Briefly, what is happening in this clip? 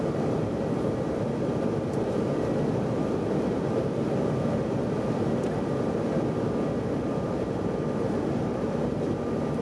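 Steady cabin noise inside a Bombardier CRJ700 regional jet in flight on approach: a constant rush of air and the drone of its rear-mounted General Electric CF34 turbofans, with a few faint steady whine tones.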